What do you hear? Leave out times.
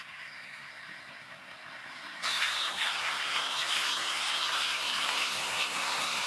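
Bulleid West Country class pacific 21C123 Blackmoor Vale working hard, its steam exhaust hissing steadily.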